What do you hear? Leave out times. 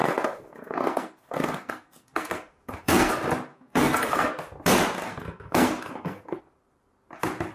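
Tennis shoes stomping on the edge of a Gamma Seal lid on a plastic bucket: an irregular series of sharp thuds and cracks as the lid's ring is forced down onto the bucket rim.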